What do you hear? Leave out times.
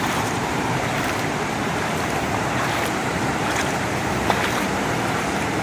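Steady rushing of a muddy river in flood, with scattered faint clicks through it.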